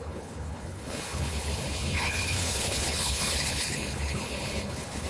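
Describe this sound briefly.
Articulated electric street tram rolling past close by on its rails.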